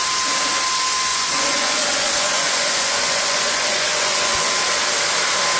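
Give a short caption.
Handheld electric paint sprayer running steadily: an even airy hiss with a steady motor whine.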